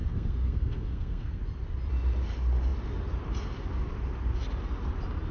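Riding noise from a 2018 SE Bikes Big Flyer BMX bike rolling along pavement: a steady low rumble of tyre and wind noise on the microphone, with a few faint ticks.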